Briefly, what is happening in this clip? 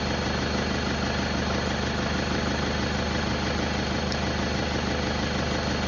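Vehicle engine idling steadily, with a thin steady high whine above it.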